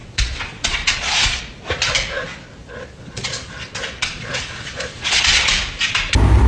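Pets scuffling while they play: irregular scrabbling, scuffs and light knocks of paws on a wooden floor. Near the end these give way abruptly to a steady low hum with a voice.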